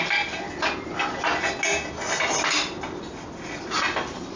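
Motorcycle exhaust header pipes and their metal flange clamps clinking against the cylinder-head studs as they are worked into place: a string of irregular sharp metal clinks, most in the first three seconds, with one more about four seconds in.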